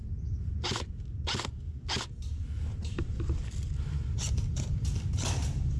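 Gloved hands handling an airsoft rifle: three short, sharp rasping strokes about half a second apart, then softer scraping, over a steady low rumble.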